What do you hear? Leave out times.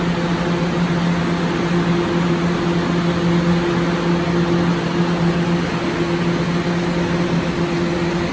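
Steady hum inside a Kawasaki R211A New York City subway car: a constant droning tone over a hiss of air from its ventilation and onboard electrical equipment, with the pitch not changing, as when the train stands at a station.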